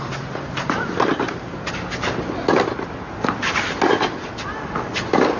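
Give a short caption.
Tennis rally on a clay court.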